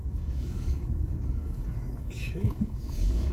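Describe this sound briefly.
Car driving on a paved road, heard from inside the cabin: a steady low rumble of tyres and engine.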